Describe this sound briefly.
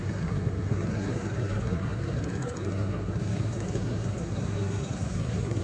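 Road traffic passing: heavy tanker trucks and smaller vehicles such as a motor tricycle, their engines making a steady low drone.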